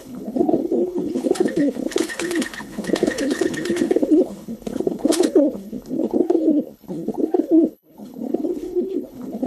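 Pigeons cooing in low, repeated phrases almost without pause, with brief breaks about six and a half and seven and a half seconds in.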